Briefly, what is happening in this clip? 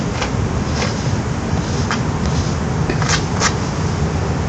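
A small dog nosing through short lawn grass: a string of short, irregular scratchy rustles and sniffs.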